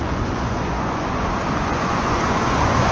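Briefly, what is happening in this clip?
City road traffic: cars and other vehicles passing on a street, a steady rush of tyres and engines.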